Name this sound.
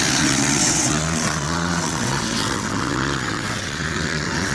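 dirt bike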